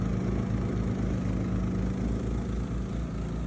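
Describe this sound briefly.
John Deere garden tractor's engine running steadily while its front-mounted snowblower augers and throws snow.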